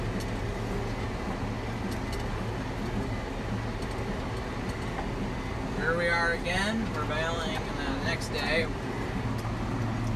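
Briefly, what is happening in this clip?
Tractor engine running steadily, heard from inside the cab as a low drone.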